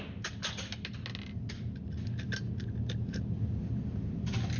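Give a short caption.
Three rifle shots.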